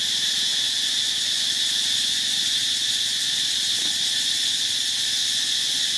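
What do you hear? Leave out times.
Insects droning in a loud, steady, high-pitched chorus.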